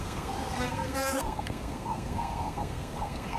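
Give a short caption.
Insect buzzing, its hum swelling and wavering in pitch over and over.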